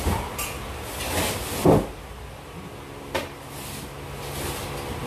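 A few scattered knocks and thumps of things being handled, the loudest a sharp knock about one and a half seconds in, over a faint steady hum.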